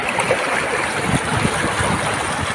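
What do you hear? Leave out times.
Shallow stream rushing and splashing over rocks, a steady, even rush of water.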